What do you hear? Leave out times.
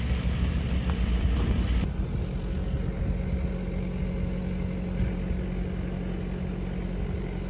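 Lincoln engine-driven welder on a welding rig running at a steady speed.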